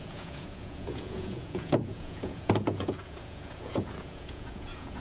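A few short knocks and thumps of plastic hose and fittings being handled and fitted to a pump and filter, over a steady low hum.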